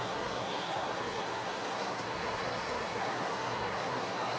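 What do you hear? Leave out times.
Steady, even street noise of city traffic, with no distinct events standing out.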